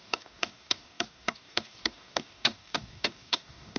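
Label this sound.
digging tool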